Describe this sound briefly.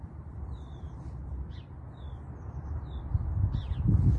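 Small birds chirping in short scattered calls over a steady low rumble of wind on the microphone.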